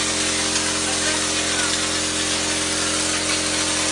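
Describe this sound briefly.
Graco RTX 2500 texture sprayer running steadily while knockdown texture mud is sprayed from the gun onto a ceiling: a loud, even machine hum with a constant hiss of spray over it.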